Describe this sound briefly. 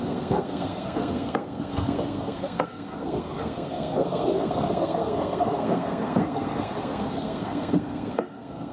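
Steam-hauled passenger train's coaches rolling past and away, wheels clicking over the rail, with the hiss and exhaust of the steam locomotive working ahead.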